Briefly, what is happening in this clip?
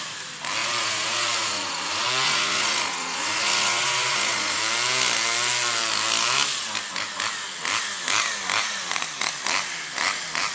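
Two-stroke chainsaw running and cutting up a felled tree, its engine pitch rising and falling over and over as the throttle is opened and eased between cuts through branches and trunk.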